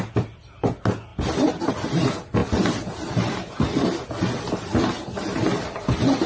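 Paper cups knocked down onto a paper-covered board a few times, then slid and shuffled across it in a scraping rustle with small knocks.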